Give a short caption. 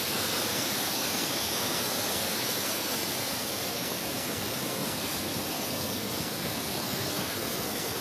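Rushing water of shallow river rapids tumbling over rocks and a small cascade: a steady, even rush.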